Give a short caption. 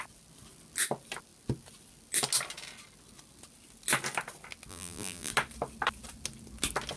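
Hand-held combination pliers cutting through high-voltage cable with thick rubbery insulation and a thin wire core, a sharp snap at each cut.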